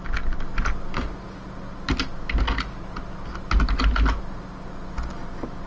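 Computer keyboard typing: quick keystrokes in short irregular bursts, a few clicks at a time.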